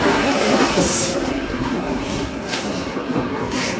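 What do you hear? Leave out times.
Running noise of an NSB B5-2 passenger coach heard from its door vestibule: a steady rumble of wheels on rail.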